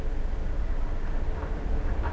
Taranto, Italy - Xmas Storm
Storm during St. Stephan's day. Recorded from inside my flat. Church bells playing really far.
Roland R26
XY+OMNI+Contact Mic (on the window)
26 December 2013, 17:30